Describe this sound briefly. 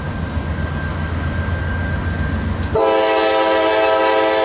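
CSX CM44AC rebuilt GE diesel locomotive running slowly at the head of a loaded coal train, its engine rumbling steadily.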